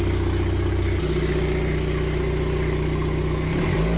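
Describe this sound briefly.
Turbocharged Honda D15Z4/D16Z6 SOHC VTEC four-cylinder running loud on its first startup, its exhaust not fully connected.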